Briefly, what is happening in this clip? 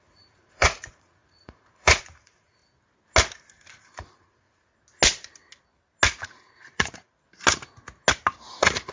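Axe splitting firewood on a log chopping block.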